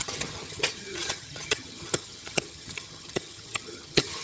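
Hands handling wrapped lollipops and plush toys, making a dozen or so light, irregular clicks and rustles, with the sharpest clicks near the end.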